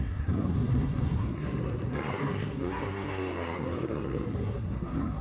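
Harley-Davidson touring motorcycles' V-twin engines rumbling as they ride slowly past, one after another. About halfway through, an engine rises and falls in pitch.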